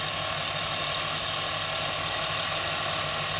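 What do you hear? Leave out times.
Soosan JD-800 hydraulic crawler rock drill rig running.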